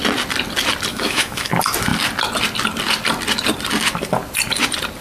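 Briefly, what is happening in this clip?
A person chewing a mouthful of soft canned longan fruit in syrup, close to the microphone: many small, irregular clicks.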